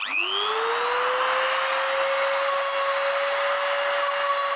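Handheld rotary tool with a small abrasive drum switched on: its whine rises in pitch as it spins up over about half a second, then holds steady and high as it grinds old epoxy off an oar shaft.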